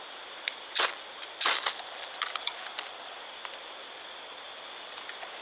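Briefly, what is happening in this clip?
A fire striker scraped over a solid-fuel tablet to light it: a few sharp scrapes.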